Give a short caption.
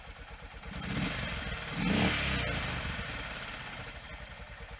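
Condor A350's single-cylinder four-stroke engine idling on its open exhaust with an even beat.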